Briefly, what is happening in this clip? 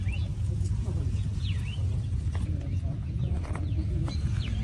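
Small birds calling.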